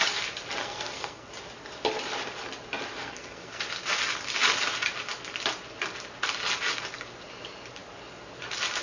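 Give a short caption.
Paper fast-food wrappers crinkling and rustling in irregular bursts as burgers and fries are unwrapped and handled.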